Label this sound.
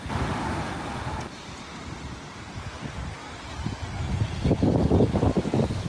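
wind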